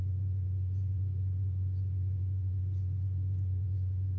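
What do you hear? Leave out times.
A steady low hum throughout, even in level.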